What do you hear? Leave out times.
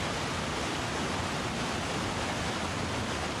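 Fast stream water rushing and cascading over sandstone rocks in small falls, loud and close to the microphone.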